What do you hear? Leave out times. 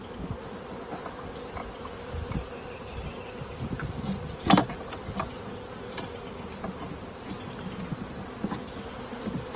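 Honeybees buzzing steadily around an opened five-frame nuc, with scattered knocks and clicks of a metal hive tool prying wooden frames loose.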